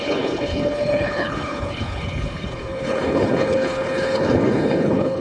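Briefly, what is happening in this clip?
Radio-controlled model airplanes flying overhead: the steady whine of their motors and propellers, shifting up and down in pitch.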